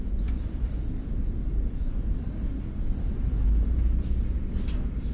resident robin singing ... Reighton Nurseries ... the birds is resident and sings in the enclosed area by the tills ... it is not the only one ... lavalier mics clipped to bag ... background noise and voices ... the bird can negotiate the sliding doors ...